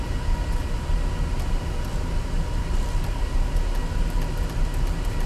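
Steady low machinery drone with a thin, even whine riding on it, the constant background hum of a ship's bridge while underway, with a few faint scattered ticks.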